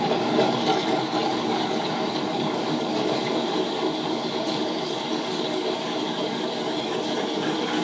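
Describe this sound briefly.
Bench drill press running a 19 mm hole saw through a metal panel: a steady motor hum under a grinding cutting noise.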